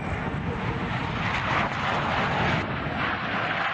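Jet engines of the Blue Angels' F/A-18 Hornets taking off and passing low in diamond formation: a loud, steady rushing jet noise, a little louder from just after the start.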